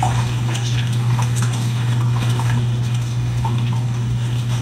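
Reef aquarium's circulating water trickling and dripping, in many small irregular drops, over a steady low hum.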